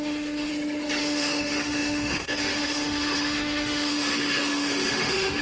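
Tractor-mounted single-row forage harvester running in standing maize, its chopper and blower driven by the tractor engine: a loud, steady machine drone with a constant hum and a hiss of chopped crop blowing through the spout.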